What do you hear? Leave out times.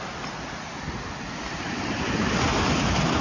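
Ocean surf washing onto the beach, with wind on the microphone.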